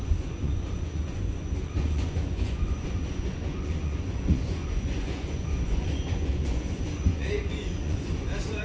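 Inside an R46 New York City subway car under way: a steady, loud low rumble of wheels and running gear, with a thin high whine and a few sharp knocks from the rails, about one every couple of seconds or less. Faint passenger voices come in near the end.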